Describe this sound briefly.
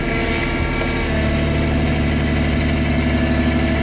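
Compact loader-backhoe tractor's engine idling steadily, with a few light knocks over it.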